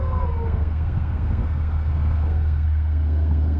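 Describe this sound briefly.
A vehicle's engine and road noise: a steady low drone that holds unchanged throughout, with faint steady tones above it.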